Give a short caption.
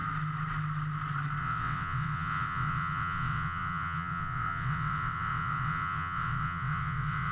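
Engine of the camera vehicle running steadily at cruising speed, with road and wind noise.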